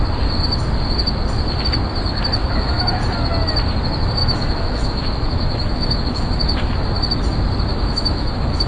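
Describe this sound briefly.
Steady chorus of insects such as crickets, a high continuous pulsing trill, over a constant low rumble.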